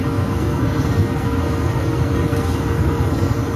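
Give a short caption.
A steady motor hum with a constant mid-pitched tone, over the sizzle of glutinous rice cake rolls frying in oil in a pan, with a few faint taps.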